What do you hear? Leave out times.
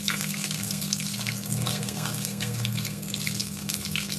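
Scored chicken sausages frying in hot oil in a pan: a steady sizzle with scattered crackles and pops as they are stirred and turned with a metal utensil.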